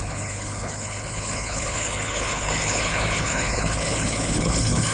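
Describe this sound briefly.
Massey Ferguson tractor's diesel engine running hard under heavy load, pulling a heaped soil trolley so that the front wheels lift, growing steadily louder.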